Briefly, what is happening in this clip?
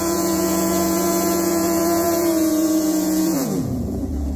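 Two sport motorcycles, one a Suzuki Hayabusa with its inline-four, at a drag-race start line.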